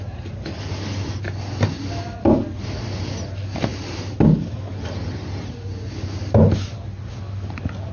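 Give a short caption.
Trading cards and their plastic wrappers and sleeves being handled and sorted on a table.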